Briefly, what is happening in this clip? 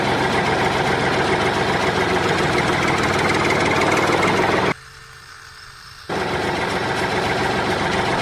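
Steady engine-like running noise as a mini toy tractor drives over sand.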